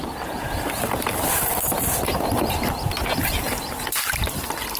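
Water splashing and scattered knocks and clatters of gear against a kayak as a landing net is swung up, with louder splashes about two seconds in and again about four seconds in.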